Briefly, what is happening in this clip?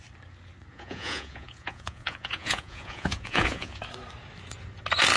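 Cordless impact wrench hammering in short bursts as it loosens rocker-arm bolts on a Caterpillar 3406 diesel head.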